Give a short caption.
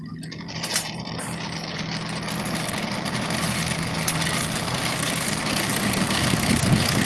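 A charcoal forge fire under a forced air blast.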